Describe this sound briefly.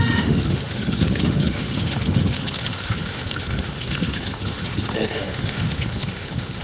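Shallow stream water running and trickling around a submerged drain pipe, over a steady low rumble.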